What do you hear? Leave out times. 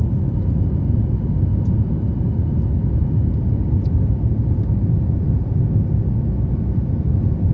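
Steady cabin noise of a Boeing 737 MAX 8 climbing after takeoff, heard from inside the cabin: its CFM LEAP-1B engines and the rush of air over the fuselage make a deep, even rumble, with a faint steady whine above it.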